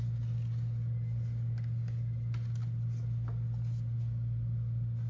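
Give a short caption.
A steady low-pitched hum runs unchanged throughout. Over it come a few faint light clicks and rustles of cardboard packaging being handled.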